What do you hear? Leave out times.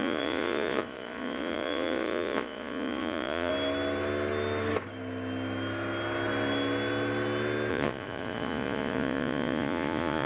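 BMW rally car engine heard from inside the cabin, accelerating hard out of a slow corner and pulling up through the gears.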